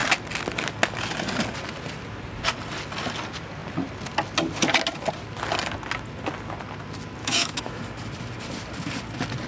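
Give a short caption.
Crunching and scraping in snow with many sharp clicks and crackles: a hound's paws in the snow and the orange plastic snow shovel it carries, knocking and dragging.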